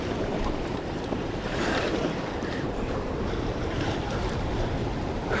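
Ocean swell surging and washing over a rock ledge, with wind buffeting the microphone.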